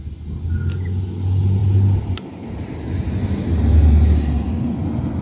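Low engine rumble of a motor vehicle on the street, swelling twice over steady outdoor hiss.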